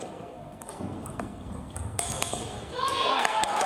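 Table tennis ball clicking sharply off paddles and the table in a rally, a knock every half second or so, with more clicks near the end. In the last second a voice calls out loudly over the clicks.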